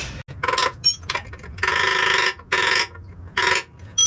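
Socket ratchet wrench clicking in four quick runs of strokes, the longest in the middle, as nuts on a motorcycle's front wheel are tightened, with a sharp metal clink about a second in.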